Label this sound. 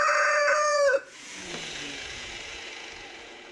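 rooster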